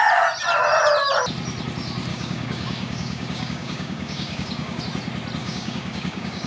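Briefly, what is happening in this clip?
A crowd of ducklings peeping nonstop in quick, high, falling calls.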